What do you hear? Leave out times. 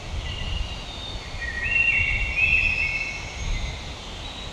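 Several songbirds singing: high chirps, warbles and trills in short phrases that overlap, with brief pauses between them.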